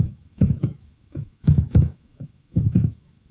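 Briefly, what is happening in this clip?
Computer keyboard keys pressed one at a time as a password is typed.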